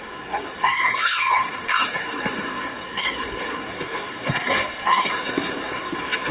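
A dog whining in a series of short, high-pitched calls, about six of them spread over several seconds.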